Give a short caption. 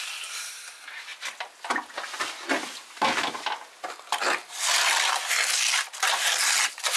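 A steel trowel scraping mortar and pressing it into the joints of a rubble stone wall: a long run of short, irregular scrapes.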